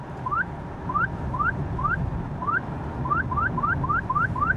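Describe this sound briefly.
Stinger DSI speed-camera detector sounding its warning for a Gatso camera ahead.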